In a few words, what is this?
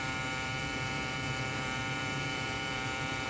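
welding arc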